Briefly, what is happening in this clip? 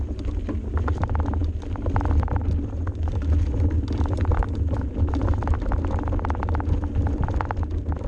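Mountain bike ridden fast down a rough dirt singletrack, heard from a camera on the rider: a steady low rumble of wind and tyres with frequent rattles and knocks from the bike over the bumpy trail.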